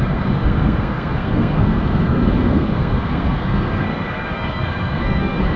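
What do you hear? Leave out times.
Wind gusting on the microphone over a steady distant rumble from an approaching freight train.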